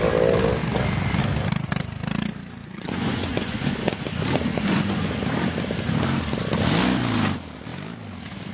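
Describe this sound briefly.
Classic British trials motorcycles ridden over rough ground, their engines revving up and down.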